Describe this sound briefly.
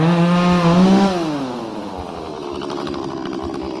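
Two-stroke chainsaw running at high revs while cutting firewood, its pitch sagging and rising.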